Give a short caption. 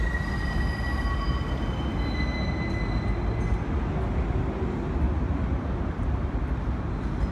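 NYC subway train running on curving track: a steady rumble with the wheels squealing in several high tones that come and go.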